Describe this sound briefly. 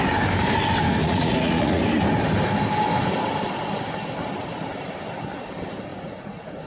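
KTX-Sancheon high-speed train passing through without stopping: a loud rush of wheels and air with a steady whine.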